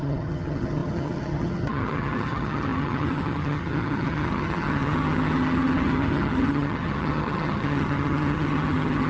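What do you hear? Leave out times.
Detroit Diesel Series 50 four-cylinder diesel engine of an Orion V transit bus, heard in several short recordings spliced together.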